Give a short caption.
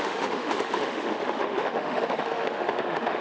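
Many fireworks and firecrackers going off at once: a dense, unbroken crackle of overlapping pops and bangs.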